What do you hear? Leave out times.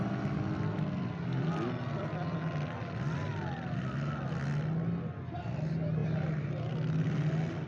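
Demolition-derby car engines running and revving together, pitch rising and falling, with sudden knocks as the cars collide. Spectators' voices are mixed in.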